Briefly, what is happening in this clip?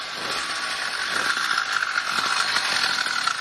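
Two-stroke motorized-bicycle kit engine running on the bike as it rides.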